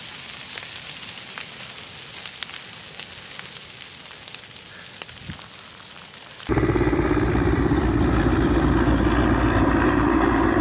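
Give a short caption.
Dry grass and brush burning: a steady hiss with scattered crackles.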